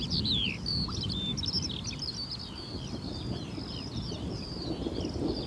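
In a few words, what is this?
birds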